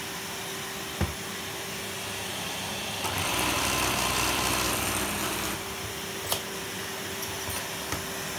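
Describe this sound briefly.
Numatic Henry Hound HHR200-2 vacuum cleaner running with a steady motor hum while its floor head is worked over a wooden floor.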